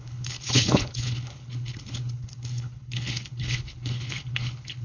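Strands of turquoise-coloured bead necklaces clicking and rattling as they are handled and laid down on a pile of jewelry, with a sharper clack about a second in and another near the end, over a steady low hum.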